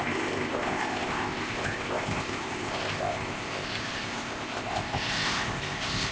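Indistinct chatter of a crowd of spectators, several voices talking at once. A thin, high-pitched steady whine sounds for about two seconds near the middle.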